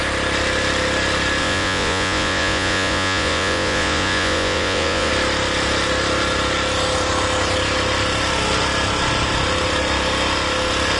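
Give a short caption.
Small portable generator's engine running steadily on HHO (hydrogen–oxygen gas from an electrolyzer) after its gasoline has run out.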